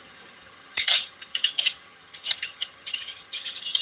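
Small clicks and light scraping of a threaded cap being turned onto the heat core of a Milsig paintball carbine. A sharp click comes about a second in, then a run of lighter clicks and ticks.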